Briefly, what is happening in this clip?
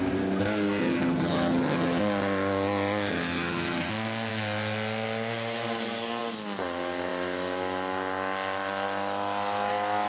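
Small Fiat 500-type hill-climb racing car's engine revving hard up a climb, its pitch rising through each gear and dropping at each change.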